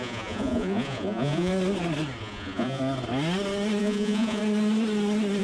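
2022 KTM 125 single-cylinder two-stroke motocross engine, heard from on the bike, revving up and down several times with the throttle. From about three and a half seconds in it holds one steady pitch.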